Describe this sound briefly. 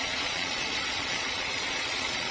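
Band sawmill running steadily, its blade cutting through a teak log with a bright, steady sawing noise over the machine's drone.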